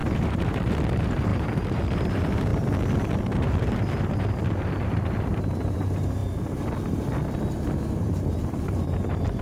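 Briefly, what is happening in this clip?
Engine of a Can-Am off-road vehicle running steadily while it is ridden across a grassy trail.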